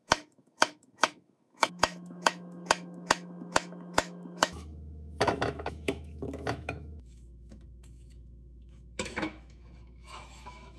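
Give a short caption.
A knife slicing through a cucumber onto a wooden cutting board.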